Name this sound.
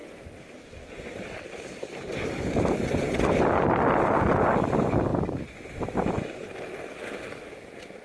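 skis on snow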